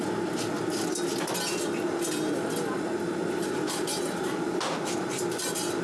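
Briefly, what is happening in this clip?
Crockery and cutlery clinking and knocking in a busy café, with many sharp clinks scattered through over a steady background din.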